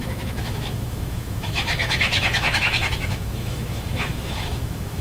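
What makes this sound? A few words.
glue bottle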